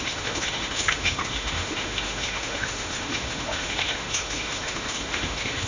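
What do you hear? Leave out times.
Steady rain falling: an even hiss with many sharp, close drop hits scattered through it.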